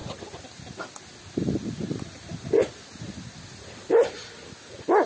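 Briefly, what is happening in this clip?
A dog barking four short single barks.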